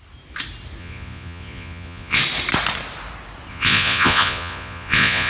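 Gunfire from a 300 AAC Blackout AR pistol: two faint sharp cracks, then three loud shots about a second and a half apart, each followed by an echo off the range.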